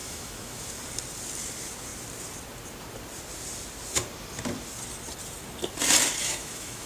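Drywall knife skimming over a freshly textured ceiling to flatten the peaks of the setting compound for a knockdown texture: a few faint scrapes and ticks, then a longer swipe of about half a second near the end.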